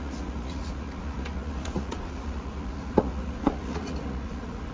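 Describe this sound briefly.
Steady low hum of indoor room ambience.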